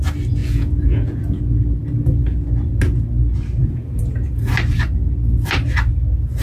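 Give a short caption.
Kitchen knife chopping peeled potatoes on a plastic cutting board.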